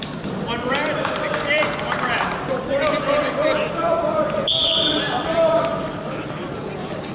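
Spectators talking in a gym, with scattered sharp knocks, and one short, loud referee's whistle blast a little past halfway through, starting the wrestling bout.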